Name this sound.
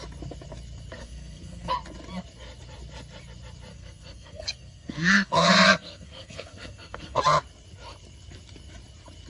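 goose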